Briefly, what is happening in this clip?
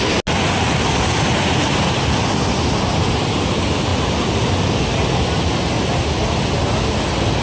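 Waterfall's rushing water as a steady, dense roar of noise, broken by two momentary dropouts.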